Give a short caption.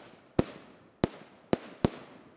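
Aerial fireworks shells going off: scattered sharp bangs with echoing tails.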